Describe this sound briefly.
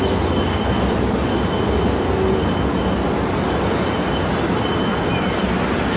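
Freight train cars rolling slowly over jointed track, a steady rumble of wheels on rail.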